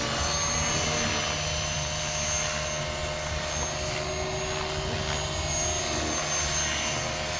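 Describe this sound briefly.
Align T-Rex 500 electric RC helicopter in flight: its motor and gear whine over the rotor blades' chop, the pitch gliding up and down as it manoeuvres.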